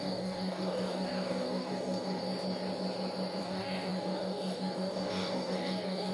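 A steady low hum that throbs evenly several times a second, with a faint thin whine above it.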